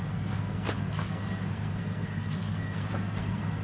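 Steady low mechanical hum from a nearby factory, with a few short rustles and clicks of a plastic bag being handled.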